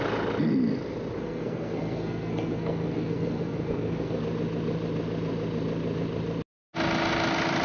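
JCB backhoe loader's diesel engine idling steadily. The sound drops out for a moment near the end and comes back louder.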